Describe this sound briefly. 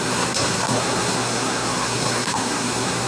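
Wet squishing and scattered soft clicks as gloved hands squeeze and mix chopped kimchi into a thick pancake batter in a stainless steel bowl, over a steady background hum.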